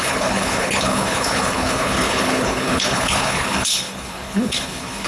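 Crab-leg shells being cracked and eaten: a few sharp cracks and clicks, the sharpest nearly four seconds in, over a steady background hum.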